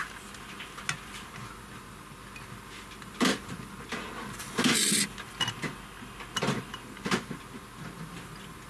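Handling sounds on a wooden desk: a single knock about three and a half seconds in as the circuit board is set down, a short scrape about a second later, and a few light clicks of the meter's test probes touching the board's solder joints.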